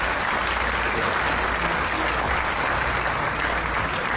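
Crowd applause: many hands clapping together, steady and dense.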